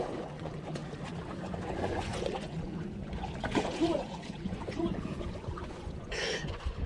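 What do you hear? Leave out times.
Sea water washing and lapping against jetty rocks, with wind on the microphone.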